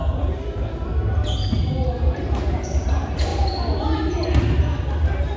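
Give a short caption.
Indoor volleyball being played on a hardwood gym floor: repeated sharp smacks of the ball being hit, short high squeaks of shoes on the court, and players calling out, all echoing in a large gym over a steady low hum.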